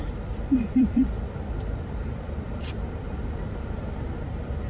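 Car engine idling, heard from inside the cabin as a steady low rumble, with a brief murmur of a voice about a second in and a single light click near the middle.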